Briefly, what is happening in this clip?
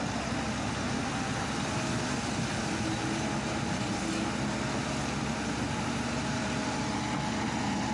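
Heavy diesel dump truck engines running steadily as the trucks raise their tipper beds and unload soil.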